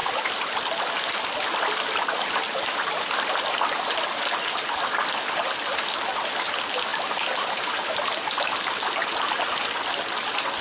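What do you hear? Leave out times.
Steady rain falling on standing water and wet grass, with many separate drop hits through it.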